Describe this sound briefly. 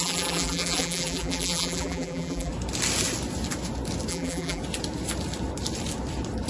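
Thin plastic wrappers crinkling as individually wrapped cheese slices are peeled open with plastic-gloved hands: a run of soft, irregular crackles.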